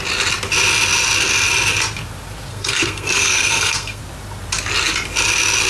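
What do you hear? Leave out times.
Rotary telephone: a short dial tone.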